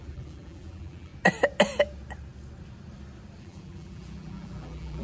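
A person coughing, three or four quick coughs about one and a half seconds in, over a steady low background hum.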